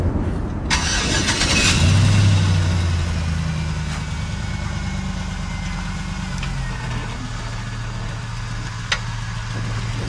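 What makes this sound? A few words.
truck engine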